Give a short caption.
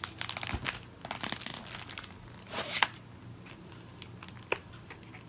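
Plastic packaging of a Pokémon card collection box being handled and pulled open: intermittent crinkling and tearing.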